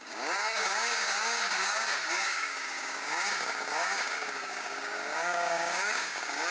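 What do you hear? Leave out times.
Snowmobile engine revving over and over, its pitch rising and falling as the sled runs across the snow.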